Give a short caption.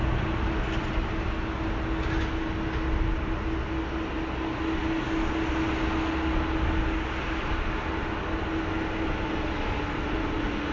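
Boeing 777 twin turbofan engines running at taxi power as the airliner turns onto the runway: a steady jet noise with a held low hum.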